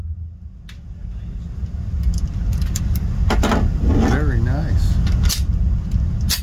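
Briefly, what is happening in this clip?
Pistol shots on an indoor range.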